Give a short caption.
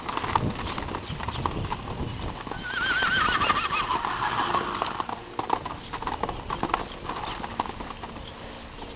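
Irregular hoofbeats of loose young Oldenburg horses moving at trot and canter on a sand arena.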